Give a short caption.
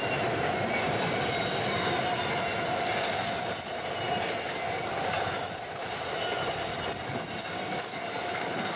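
Norfolk Southern intermodal freight cars rolling past loaded with containers and highway trailers: a steady loud rumble and rattle of wheels on rail, with a continuous squealing tone from the wheels and scattered rail clicks.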